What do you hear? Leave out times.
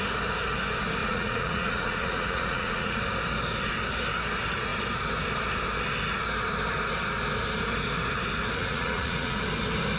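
Abrasive grit-blasting nozzle spraying steadily: a loud, continuous hiss of compressed air and grit stripping rust and paint from steel.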